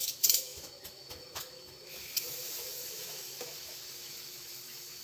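Strips of pork belly being laid onto a hot Edmark smartpan electric grill pan: a few sharp clicks of handling, then from about two seconds in a steady fat sizzle.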